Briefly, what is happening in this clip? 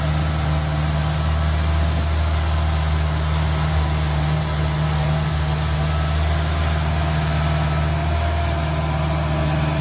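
Kubota DC-70 Plus combine harvester's diesel engine running steadily as the machine drives along on its tracks.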